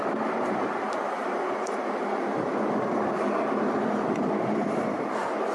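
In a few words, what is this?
engine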